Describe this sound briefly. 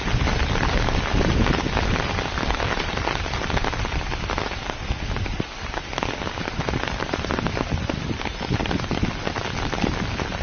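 Torrential rain falling steadily on a wet road and foliage, a dense, even hiss of countless drops.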